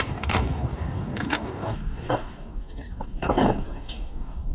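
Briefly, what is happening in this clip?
Skateboard wheels rolling on concrete, with several sharp clacks of the board hitting the pavement as the skater pops and lands.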